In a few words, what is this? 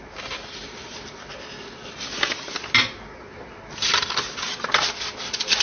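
paper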